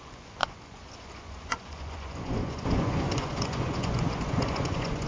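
Rain falling, turning heavier about two seconds in, with many small drop ticks. Two sharp clicks a little over a second apart come before it picks up.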